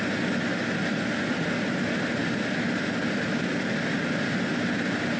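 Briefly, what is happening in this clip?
Steady, unchanging droning noise with a low hum underneath, like a fan or air handler running; no calls from the cat.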